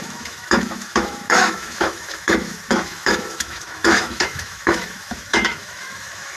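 Metal ladle stirring and scraping tomato halves through a sizzling spice masala in a pan, about two strokes a second over steady frying sizzle. The stirring stops about five and a half seconds in, leaving the sizzle alone.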